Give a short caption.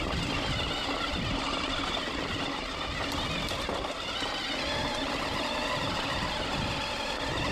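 CYC X1 Pro Gen 2 mid-drive e-bike motor whining as it drives the mountain bike on the throttle alone.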